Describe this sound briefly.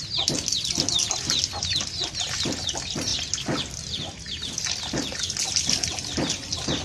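Birds chirping without pause: a dense stream of short, high, falling notes. Light splashes of water are poured from a scoop over a horse's wet coat.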